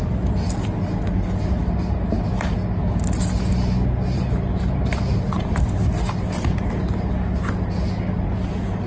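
Hands handling paper and cardboard tablet packaging: a paper sleeve and box insert rustling and sliding, with a few sharp taps. A steady low hum runs underneath.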